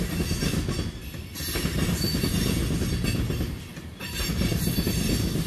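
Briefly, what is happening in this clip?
Freight train tank cars rolling past at low speed.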